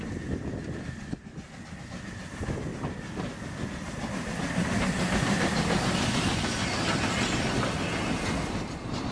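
Saxon IV K narrow-gauge steam locomotive running past with its train, louder as the engine draws level about halfway through, then its coaches rolling by on the rails.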